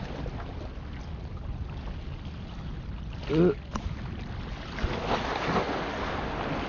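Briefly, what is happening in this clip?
Wind buffeting the microphone over the sea lapping against the shore rocks, a steady rumbling noise.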